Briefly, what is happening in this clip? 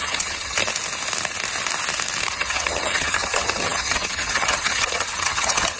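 Raw chicken wing skin and fat sizzling and crackling where a red-hot iron ball sits on it, a dense, even crackle like rain.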